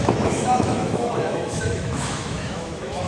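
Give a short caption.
Echoing gym ambience: background chatter of voices, frequent knocks and thuds of balls bouncing on the hardwood floor, and several short high sneaker squeaks on the wood.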